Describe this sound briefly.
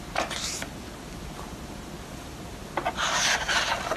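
Pages of a hardcover picture book being turned by hand.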